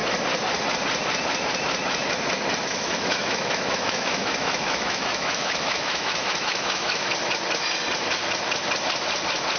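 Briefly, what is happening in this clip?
Automatic side-seal bag-making machine running at 300 bags a minute, making a steady mechanical clatter with a rapid, even rhythm.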